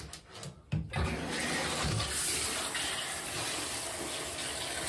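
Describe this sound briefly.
Handheld shower head spraying water onto an Apache 4800 hard plastic case in a bathtub: a few short clicks.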